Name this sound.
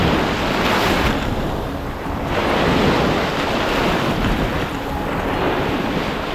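sea waves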